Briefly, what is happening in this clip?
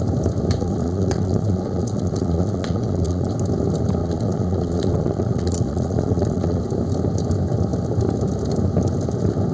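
Fire burning: a loud, steady roar with scattered sharp crackles.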